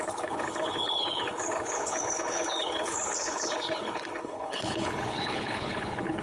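A few sharp, separate taps of a female great spotted woodpecker pecking at wood, over a steady low hum. Other birds chirp high and briefly in the first half.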